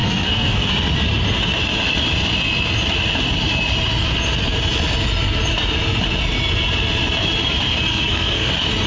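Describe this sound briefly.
Freight train of intermodal well cars rolling past close by.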